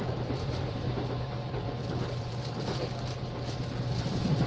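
Sound inside a JR East 205 series electric commuter train car: a steady low hum over an even rumble, with small scattered clicks and rattles.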